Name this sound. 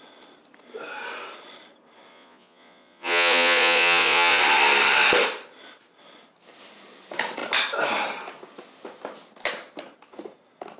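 press tool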